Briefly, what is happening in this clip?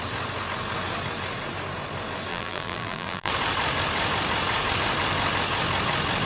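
Street traffic with car engines idling, a steady rumble.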